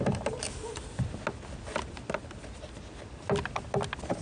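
Irregular light clicks and taps of a screwdriver turning Torx screws out of the back of a steering wheel, with two sharper knocks a little after the middle.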